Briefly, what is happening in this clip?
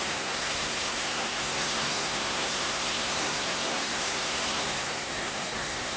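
Waterfall rushing steadily, an even hiss of falling water.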